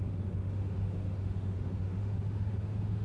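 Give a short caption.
Steady low rumble of a car driving along a highway, heard from inside the cabin: engine and road noise.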